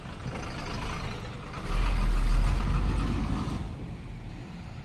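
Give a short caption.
City bus engine running as the bus pulls away close by.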